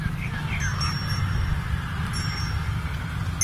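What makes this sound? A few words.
bells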